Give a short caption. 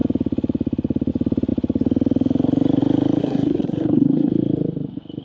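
Off-road dirt bike engine running with an even, rapid firing pulse.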